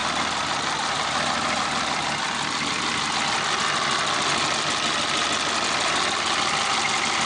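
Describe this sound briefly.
BMW E30's M20 inline-six engine idling with the tick and misfire of poorly adjusted valves.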